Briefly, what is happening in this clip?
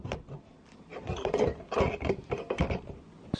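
Close handling noise: a run of small knocks and clicks as the camera is moved and set down.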